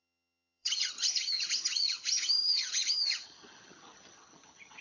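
Panda-shaped dog toy squeaking over and over as a dog bites down on it: about eight quick, high squeaks that rise and fall in pitch, starting about a second in and stopping a little past halfway.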